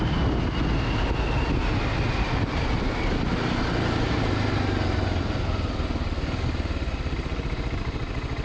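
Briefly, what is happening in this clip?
BMW G650 Xcountry's single-cylinder engine running under way.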